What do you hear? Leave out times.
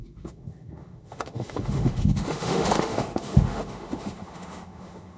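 Fabric cab curtains being pulled open along their track: several bursts of sliding and rustling over a steady low hum.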